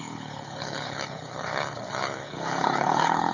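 Off-road vehicle engine running steadily on the sand dunes, then revving louder about two and a half seconds in.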